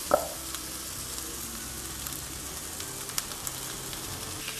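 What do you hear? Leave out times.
Steamed rice, vegetables and small wurstel frying in a wok, sizzling, while a wooden spatula stirs and scrapes them with frequent knocks against the pan.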